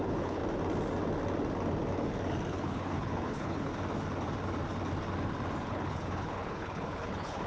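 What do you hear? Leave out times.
Scania L113CRL bus's diesel engine and road noise heard from inside the saloon while the bus is moving.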